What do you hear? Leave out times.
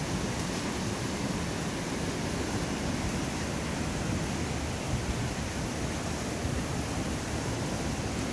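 Steady rushing of a swollen, fast-flowing river.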